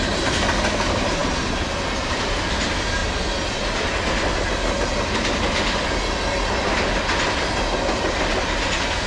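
Freight train rolling past: a steady rumble of steel wheels on rail from flatcars carrying empty garbage containers, with a clickety-clack of wheels over rail joints.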